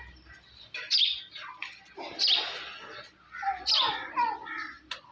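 Chickens calling: three loud, short squawks that fall in pitch, about a second and a half apart, with lower clucks between them.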